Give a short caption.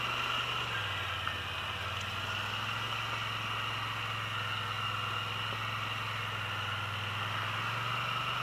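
ATV engine running at low trail speed, its note stepping up and down several times as the throttle opens and closes, with a steady high whine over it.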